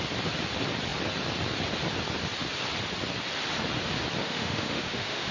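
Stovetop pressure cooker whistling: steam jetting out under its weight valve in a loud, steady hiss, the sign that the dal inside is cooking at full pressure.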